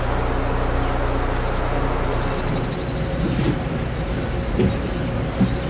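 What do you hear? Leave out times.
A steady low motor-like hum made of several fixed tones.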